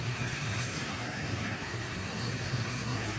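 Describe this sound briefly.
Cessna Citation I's twin Pratt & Whitney Canada JT15D turbofans running on the ground: a high turbine whine over a low rumble.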